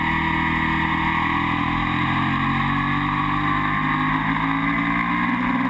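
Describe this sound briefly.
Onboard sound of a twin-cylinder Minitwin race motorcycle at race pace, the engine note rising and falling as it is ridden hard.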